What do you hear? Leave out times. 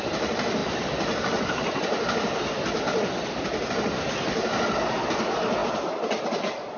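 Amtrak's California Zephyr, a diesel locomotive with bi-level Superliner cars, passing close by at speed: a heavy rumble with steady wheel clatter over the rail joints.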